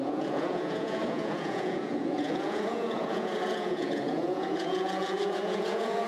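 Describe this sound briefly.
Stunt motorcycle engines revving, their pitch rising and falling continually as the bikes wheelie and circle.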